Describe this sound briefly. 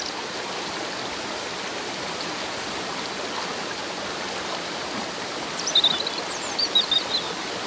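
Short clusters of bird chirps against near silence.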